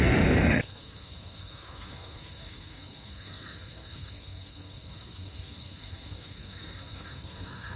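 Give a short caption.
Crickets singing steadily in a high, continuous chorus.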